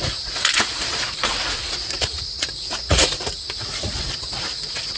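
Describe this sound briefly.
A steady, high-pitched chorus of insects, with many irregular sharp knocks and clicks over it, two of which break off abruptly mid-way.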